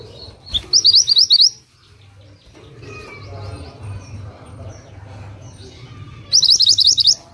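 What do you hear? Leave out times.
Female mantenan gunung (a minivet) calling.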